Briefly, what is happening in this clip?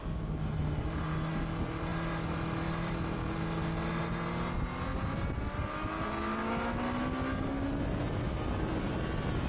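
Motorcycle at speed on a race track, heard from a camera mounted on the bike: heavy wind rush over the microphone with the engine running underneath.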